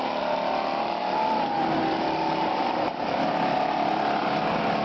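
Several demolition-derby truck engines running at once and revving, their overlapping pitches rising and falling.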